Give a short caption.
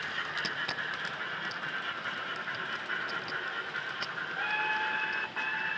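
Model railway locomotive pushing a camera-carrying tender along the track.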